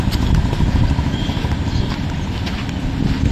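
Footsteps on a dirt and gravel yard as the camera is carried around a parked car, a few scattered crunches and knocks over a steady low rumble.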